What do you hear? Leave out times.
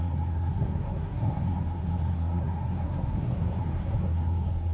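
Piper Arrow single-engine light aircraft in flight: steady, unchanging drone of the piston engine and propeller, heard from inside the cabin.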